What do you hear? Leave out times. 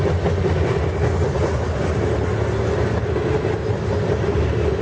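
Freight train of covered hopper grain cars rolling past close by: a loud, steady rumble and clatter of steel wheels on the rails, with a steady tone underneath.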